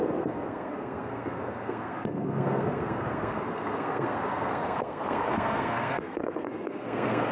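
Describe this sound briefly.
Distant fireworks display.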